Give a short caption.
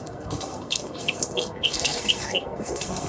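Plastic wrapping and packing tape crinkling and rustling in quick, irregular crackles as a cane wrapped in plastic is peeled and slid out of a cardboard shipping box.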